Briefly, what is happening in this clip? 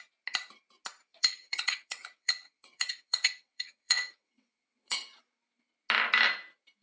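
A metal spoon scraping and tapping grated coconut out of a glass bowl into a stainless steel bowl: a long run of quick, irregular clinks against glass and steel.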